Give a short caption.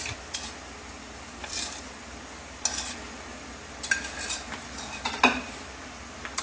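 A utensil knocking and scraping against a wok as boiled glass noodles are stirred through a soy sauce and sugar sauce, in irregular clinks and knocks over a low steady hum.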